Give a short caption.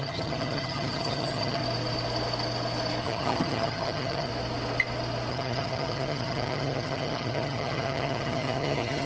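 Millrite drill/mill switched on and running with a steady motor hum while the bit is fed into steel box tubing by the quill lever.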